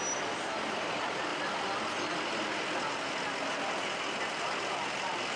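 Steady city street traffic noise with voices in the background; the sound cuts out sharply for a moment just before the end.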